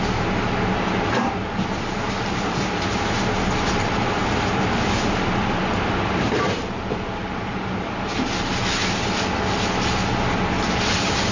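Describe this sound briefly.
Steady machinery hum and hiss of a kitchen, with a few sharp knocks and handling sounds from hands and a knife working raw fish on a plastic cutting board.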